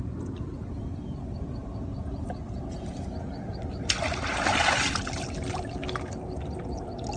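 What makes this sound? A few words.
water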